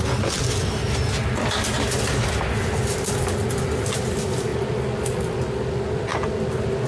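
A steady low indoor hum, with a few separate light clicks and taps spread through it.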